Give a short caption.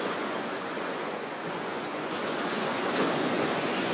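Ocean surf: waves breaking and washing in, the roar swelling and ebbing in slow surges.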